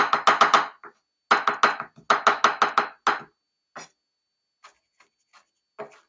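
Kitchen knife rough-chopping fresh parsley on a cutting board: quick strokes about eight half a second in three runs, then a few scattered light taps over the last few seconds.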